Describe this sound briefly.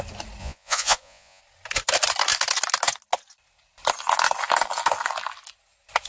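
A car tyre slowly rolling over and crushing one object after another, such as plastic cups of coloured liquid, paint-filled balloons and a watermelon, making cracking and crunching. The sound comes in about a dozen short separate bursts with sudden silences between them.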